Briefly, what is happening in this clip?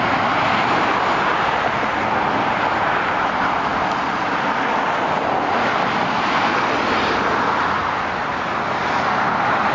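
Motorway traffic of lorries and cars passing below, mostly steady tyre roar that swells and eases as vehicles go by.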